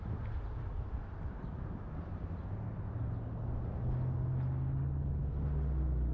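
Street traffic heard from a moving bicycle: a motor vehicle's engine running close by, its low hum growing louder from about halfway through, over a steady rushing background noise.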